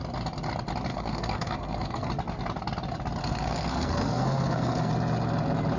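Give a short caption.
High-performance powerboat's engines running at idle with a low, steady rumble.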